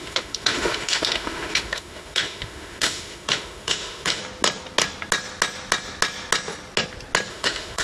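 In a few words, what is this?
hammer on anvil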